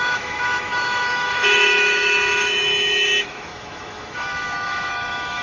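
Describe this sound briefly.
Several vehicle horns honking in traffic, overlapping and held long.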